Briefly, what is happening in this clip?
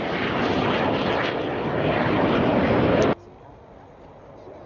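Radial engines of two North American T-28 Trojan propeller planes droning past overhead in formation, with a steady multi-tone hum, until an abrupt cut to broad rushing engine noise.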